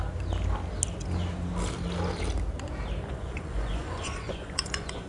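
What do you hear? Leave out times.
Close-up eating sounds: chewing and wet mouth noises while eating iced fruit cocktail with jelly, with a few sharp clinks of a metal spoon against a glass bowl, over a steady low hum.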